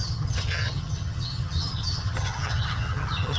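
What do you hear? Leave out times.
Small songbirds chirping and twittering in quick repeated high notes, over a low steady rumble.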